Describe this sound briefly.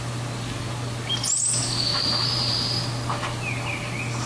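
Wild songbirds calling.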